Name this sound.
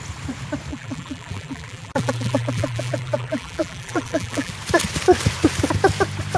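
animal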